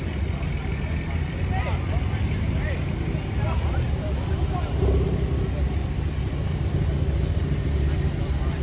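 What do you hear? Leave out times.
Car engines idling, a steady low drone, with people talking in the background.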